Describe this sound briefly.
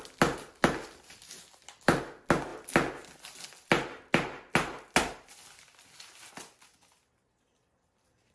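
A paper-wrapped Moroccan sugar loaf being knocked hard with the handle end of a large kitchen knife, cracking it into pieces.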